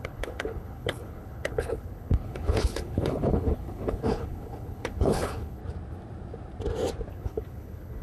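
A steady hiss of wind and rain, with irregular close rustling, scraping and clicking over it, loudest about halfway through.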